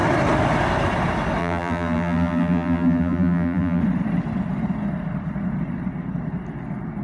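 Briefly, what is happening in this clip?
Two-section 3TE10MK diesel locomotive with D49-family diesel engines, running light past at speed. Its engine rumble and wheel-on-rail noise fade steadily as it draws away.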